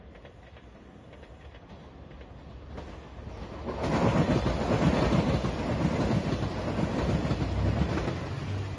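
JR Shikoku 2700 series diesel limited express train passing close by: its running noise and the clatter of wheels over the rails build from about two and a half seconds in, are loudest as the cars go by, and fade near the end.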